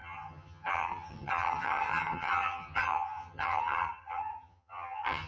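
Dog barking and yipping in play, a run of short high barks about two a second.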